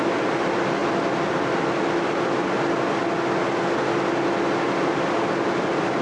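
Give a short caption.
Steady noise of the forced-air cooling blowers and ducting of high-power Marconi shortwave broadcast transmitters running, with a constant hum in it.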